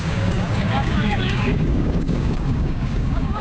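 Wind rumbling on the microphone, with distant shouting voices of footballers and spectators around the pitch.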